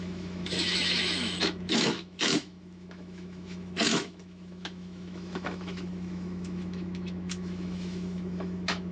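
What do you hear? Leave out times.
Cordless drill driving stainless-steel screws through a composting toilet's base into the floor, in four short bursts with clicks between them, over a steady low hum.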